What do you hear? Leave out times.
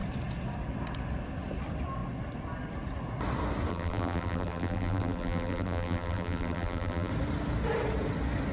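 Large car ferry's engines and propellers working as it manoeuvres alongside the quay.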